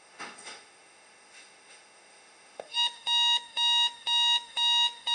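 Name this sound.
alarm clock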